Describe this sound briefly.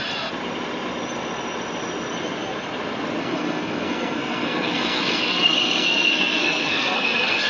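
Electric drive motors and gears of radio-controlled model trucks whining as they drive, the pitch sliding slowly up and down with their speed, over the steady din of a busy exhibition hall.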